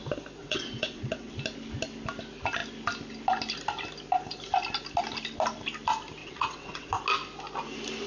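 Golden ale glugging out of a 500 ml glass bottle as it is poured into a pint glass: a steady run of gurgles over the pour. The gurgles come quick and soft at first, then slower and louder, about two a second, from about halfway.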